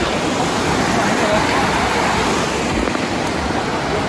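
A fast-flowing creek rushing over rocks, heard as a steady, even wash of water.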